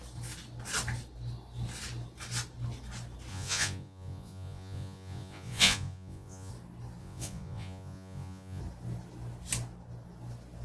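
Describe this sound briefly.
Scattered light clicks and crinkles of glossy planner sticker sheets and backing paper being handled on a desk, over a faint steady low hum.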